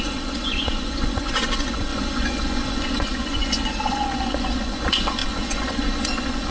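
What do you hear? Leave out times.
Hot coffee poured from a Stanley stainless steel pot into a stainless steel cup, a steady stream of liquid with small clicks. A few birds chirp in the background.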